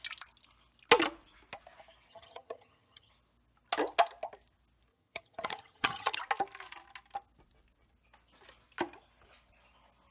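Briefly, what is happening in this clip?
Glitter Christmas ornament handled in a wet porcelain urinal bowl.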